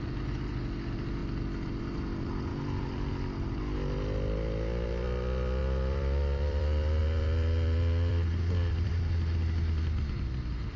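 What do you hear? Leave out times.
80cc two-stroke motorized bicycle engine running under way on a test ride.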